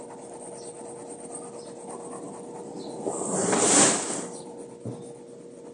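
Pencil scratching faintly on paper during drawing. About three and a half seconds in, a louder hiss swells and fades, followed by a single short click.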